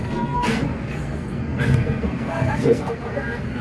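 Steady low rumble of a bus's engine and road noise heard from inside the cabin while driving slowly. A voice speaks a few indistinct words in the second half.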